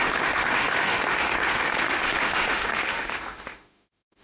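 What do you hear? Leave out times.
Applause, many hands clapping.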